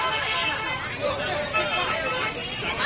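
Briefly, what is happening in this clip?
Many people talking at once in a crowd, over steady street traffic noise.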